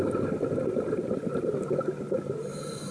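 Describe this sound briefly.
A scuba diver breathing through a regulator underwater, two breath cycles.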